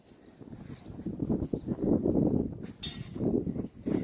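Irregular knocks and scuffs of a hot powder-coated steel bracket being lifted out of an oven on a wire hook and hung up, with a brief metallic clink about three seconds in.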